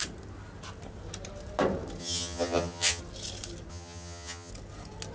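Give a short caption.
Scattered sharp clinks and knocks of a bowl and saucepan being handled.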